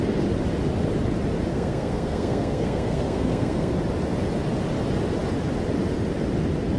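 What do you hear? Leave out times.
Ocean waves breaking in surf.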